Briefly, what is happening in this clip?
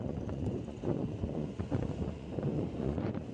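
Ride noise on a Honda Activa 125 scooter, with its single-cylinder four-stroke engine running, moving through street traffic: a steady, uneven rumble of engine, road and surrounding vehicles.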